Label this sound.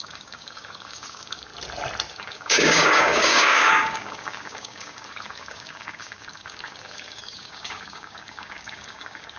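simmering pot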